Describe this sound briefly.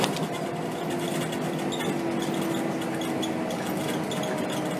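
Interior of a Scania K270 city bus on the move: a steady engine and drivetrain hum with a steady whine over road noise.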